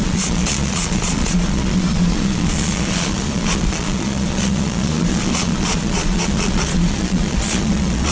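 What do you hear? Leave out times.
A soft 6B graphite pencil scratching on sketchbook paper in flurries of short, quick hatching strokes with brief pauses between them, over a faint steady low hum.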